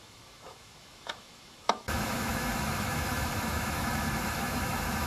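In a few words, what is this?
oil burner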